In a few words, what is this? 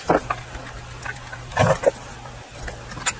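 handling noise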